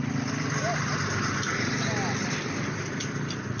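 A motor vehicle engine running steadily at low revs nearby, with faint voices in the background.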